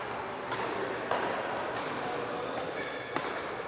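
Badminton rackets striking a shuttlecock in a doubles rally: several sharp hits a second or so apart, the strongest near the end, echoing in a large hall over background chatter.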